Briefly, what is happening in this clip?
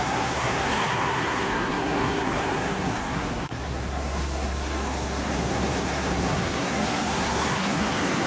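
Heavy diesel trucks, among them a Nissan Diesel rigid truck and a Hino tractor-trailer, driving past close by one after another: a steady low engine drone with tyre and road noise. The sound changes abruptly several times as one pass gives way to the next.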